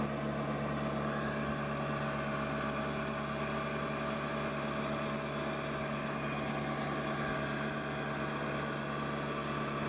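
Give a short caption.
Small boat's engine running steadily at a constant speed while under way, a continuous hum with no change in pitch.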